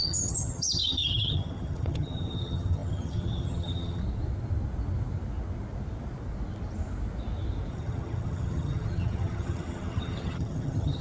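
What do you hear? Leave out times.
European robin singing.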